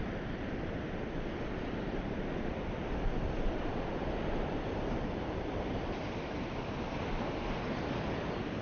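Ocean surf breaking and washing up a sandy beach: a steady rush of waves that swells briefly about three and a half seconds in.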